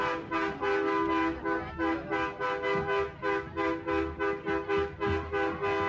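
Several truck horns sounding at once in a long held chord, with a quick regular pulsing of about three or four beats a second running through it.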